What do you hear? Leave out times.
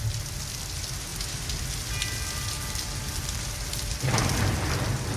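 Rain and thunder ambience fading in from silence.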